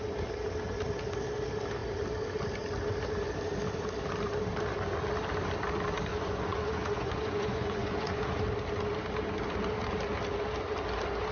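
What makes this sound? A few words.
model train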